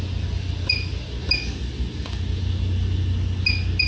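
BK Precision bench power supply's front-panel keys beeping as they are pressed to raise the current limit: four short, high beeps, a pair about a second apart and another quick pair near the end.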